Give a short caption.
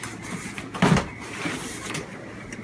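A large cardboard box being handled and opened on a wooden table: cardboard rustling and scraping, with a few knocks.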